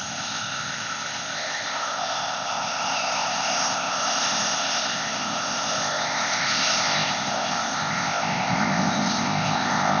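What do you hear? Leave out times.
Medical helicopter's turbine engine spooling up before take-off.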